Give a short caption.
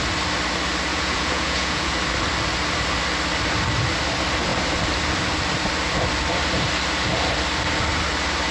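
Steady hiss and hum of equipment and ventilation in a ship's ROV control room, heard through the open audio feed, with a few faint steady tones and occasional small ticks.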